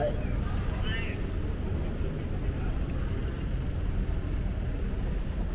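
Steady low rumble of a large indoor hall's background noise, with a brief faint voice in the distance about half a second in.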